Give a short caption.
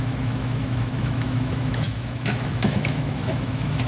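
Irregular clicks, knocks and rattles of plastic and metal parts as a dishwasher's motor and pump assembly and its wiring are handled by hand, over a steady low hum.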